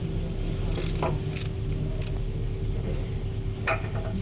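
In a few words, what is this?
socket wrench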